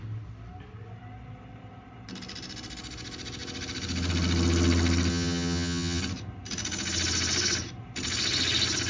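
Wood lathe spinning a stabilized (resin-impregnated) wood lid while a gouge hollows out its inside: a dense rasping cut that starts about two and a half seconds in and stops and starts again twice near the end as the tool is lifted. Before the cut only a low lathe hum is heard.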